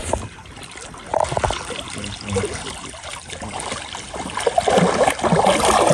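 A dog swimming with a duck in its mouth: soft sloshing and trickling of water around it, growing louder near the end as it nears the bank. One sharp click about one and a half seconds in.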